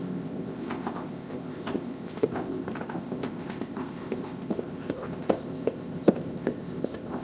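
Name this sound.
pencil writing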